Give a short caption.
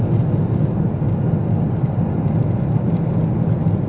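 Steady low cabin noise of a Boeing 777-200ER airliner in cruise: engine and airflow noise heard inside the passenger cabin, unchanging throughout.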